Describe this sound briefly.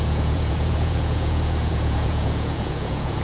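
A vehicle's engine running with a steady low hum as it pushes through floodwater, with water rushing and wind noise over it.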